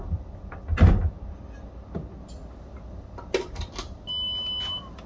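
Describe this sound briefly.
Corelle Seca slim induction cooktop running under a cast-iron pot with a steady electrical hum, its touch controls giving short high beeps as the slider is pressed.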